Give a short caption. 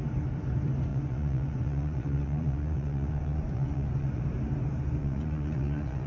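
Steady low rumble of a moving vehicle heard from inside it, with a constant drone and no changes of pace.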